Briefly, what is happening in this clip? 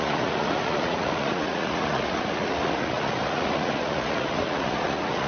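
Mountain stream rushing over rocks close by: a loud, steady whitewater rush that does not change.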